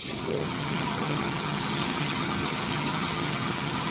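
Hamburger steak patties with onions frying in a hot cast iron pan, a steady sizzle over a low rumble, swelling about half a second in and then holding even.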